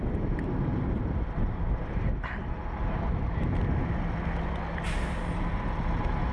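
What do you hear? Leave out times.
Wind buffeting an action camera's microphone in a loud, steady rumble, broken by a few sharp knocks.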